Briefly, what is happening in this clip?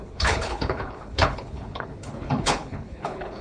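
Foosball table in fast play: a run of sharp, irregular knocks and clacks as the ball is struck by the players' men and the rods slide and bang in their bearings.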